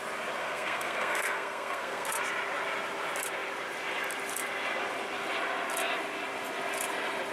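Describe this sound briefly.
Jet noise from the Airbus A350-1000's two Rolls-Royce Trent XWB-97 turbofans as it flies overhead.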